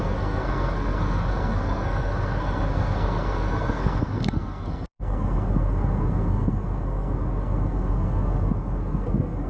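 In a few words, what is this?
ambience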